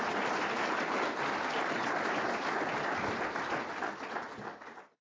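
Audience applauding, a dense patter of many hands clapping that thins out and then cuts off abruptly near the end.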